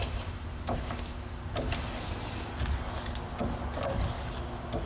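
Wall-mounted coil spring compressor being wound by hand at its top screw handle, with a short mechanical click or knock about once a second as the handle is worked.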